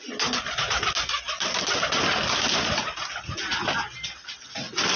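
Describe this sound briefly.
Domestic pigeons cooing in a flock of pigeons and chickens feeding together, with many quick clicks and rustles as the birds peck at grain in straw.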